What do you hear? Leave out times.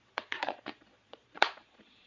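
Hard plastic lunch box being handled and closed.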